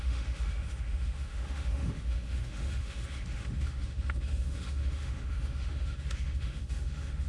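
Flies buzzing steadily close by, a low fluttering drone, with a few faint wet clicks of fish being handled in mud.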